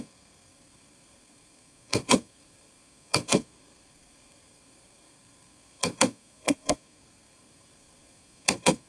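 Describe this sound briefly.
Computer mouse button clicks.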